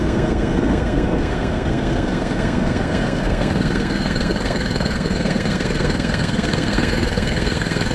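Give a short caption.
Honda GXH50 50cc single-cylinder four-stroke kart engine running as the kart slows from racing speed to a crawl, heard from onboard with low rumble.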